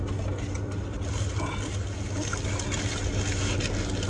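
Steady low hum of a car heard from inside the cabin, with scattered faint small clicks over it.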